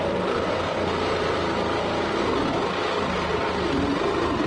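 Handheld power tool running steadily, a continuous noisy whir with no breaks.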